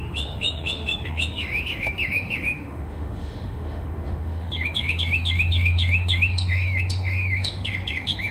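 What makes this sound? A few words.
bird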